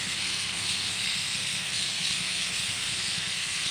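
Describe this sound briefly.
A large flock of small birds chirping together as they gather to roost at dusk, many calls merging into one dense, continuous high chatter, over a low steady hum.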